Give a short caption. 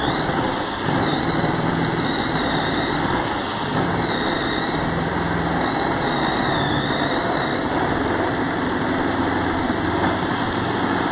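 Pampered Chef Flex Plus cordless power stick running at top speed on its food processor attachment, the coarse grating blade shredding a block of cheese fed down the chute.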